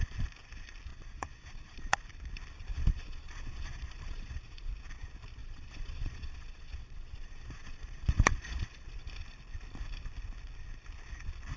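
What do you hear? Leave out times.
Mountain bike rattling down a rough, stony track: a steady low rumble of tyres over rocks and ruts, broken by frequent sharp knocks and clicks from the bike as it hits stones.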